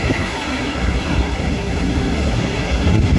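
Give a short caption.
Double-deck regional push-pull train passing, a continuous rumble of wheels on rail with a few clacks over rail joints.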